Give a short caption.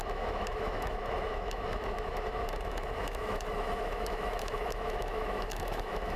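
Wind rush and road vibration on a road bike's handlebar-mounted camera while riding on asphalt at speed: a loud, steady rush with a low rumble and scattered small rattling ticks.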